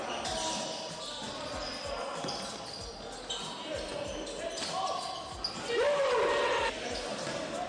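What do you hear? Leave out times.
Sounds of a basketball game in a large echoing gym: a basketball bouncing on the hardwood floor, short sharp squeaks of sneakers on the court, and players calling out.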